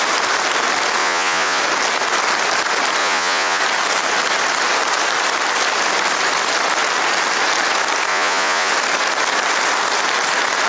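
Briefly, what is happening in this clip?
Large audience applauding steadily.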